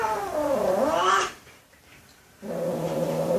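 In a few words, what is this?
cat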